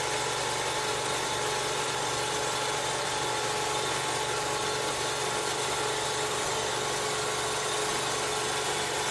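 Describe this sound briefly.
The small engine on a 115 Platypus mobile home mover running at a steady, unchanging speed.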